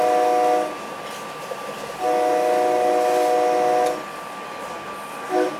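SEPTA Silverliner commuter train's multi-tone air horn sounding a chord: a long blast that ends about half a second in, a second long blast of about two seconds, then a short toot near the end. A steady hum from the running train continues between the blasts.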